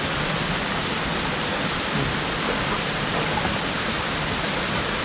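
Running water, a steady even rush.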